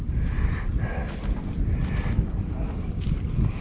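Wind buffeting the camera microphone: an uneven low rumble that rises and falls, with faint shoreline water sounds under it.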